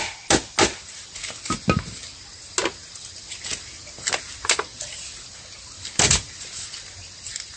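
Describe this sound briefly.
A block of wood knocking bamboo rungs into the joints of a bamboo chair frame.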